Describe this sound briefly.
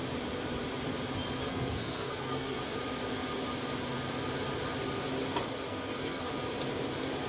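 Bangkok MRT Blue Line electric metro train pulling into an elevated station.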